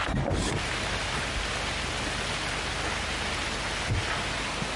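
Steady rain falling on a puddle and wet ground, an even hiss, with a single short thump about four seconds in. A few short, sharp knocks come in the first second.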